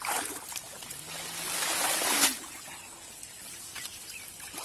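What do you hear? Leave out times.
Shallow muddy water sloshing and splashing in bursts as hands grope through mud and water hyacinth for fish.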